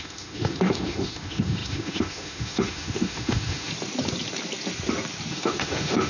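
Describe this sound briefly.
Food sizzling with a steady hiss in a large aluminium pot over a wood fire, with scattered clicks.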